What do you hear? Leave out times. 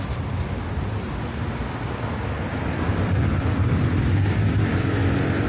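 City street traffic.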